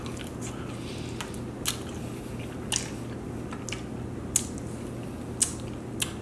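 Close-up mouth sounds of a person eating sauced chicken wings: biting and chewing with sharp, wet clicks about once a second.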